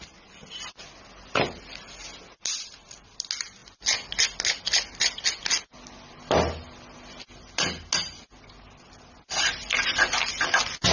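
Kitchen handling sounds: scattered light clicks and taps, and a solid thump about six seconds in as a bowl is set down on the cutting board. From about nine seconds in, chopsticks stir a thick white batter in the bowl, making quick continuous scraping.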